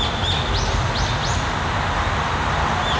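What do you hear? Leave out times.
Several wild birds chirping and trilling in short repeated phrases, over a steady low rumble of wind.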